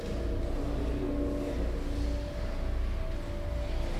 Church Matky Bozi pred Tynem
Walking the corridor from Oldtown square in noon direction the church. Tycho de Brahe came back from the trip recently.
Prague 5-Old Town, Czech Republic, 7 January 2011